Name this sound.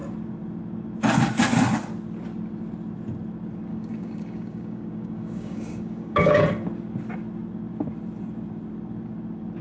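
cooking pot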